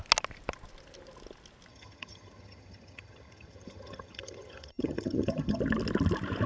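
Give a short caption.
Water sloshing and gurgling heard through an underwater camera.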